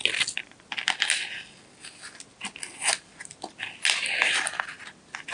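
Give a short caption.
Small stick scraping and digging pressed glitter eyeshadow out of the pans of a makeup palette: faint, dry, irregular scratching with sharp clicks, in short spells with brief pauses between them.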